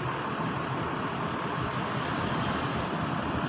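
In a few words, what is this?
bus engine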